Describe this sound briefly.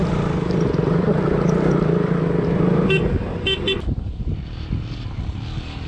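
Motorcycle engine running while riding, heard with wind noise.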